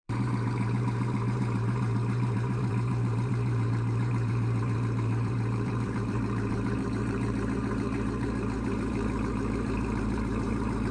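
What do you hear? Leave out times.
Chevrolet Silverado pickup's engine, heard at its exhaust, starting with a brief rev that falls and settles into a steady idle.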